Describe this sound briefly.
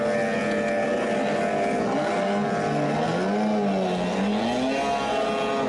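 15 hp outboard motors of small racing boats running flat out, more than one engine at once.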